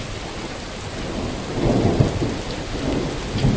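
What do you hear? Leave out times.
Steady rain falling.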